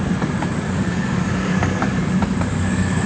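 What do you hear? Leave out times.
Class 220 Voyager diesel-electric multiple unit running past along the platform.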